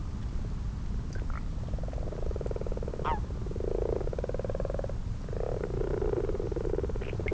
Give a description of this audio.
common frogs and common toads ... xlr sass to zoom h5 ... time edited unattended extended recording ... bird call ... distant tawny owl ...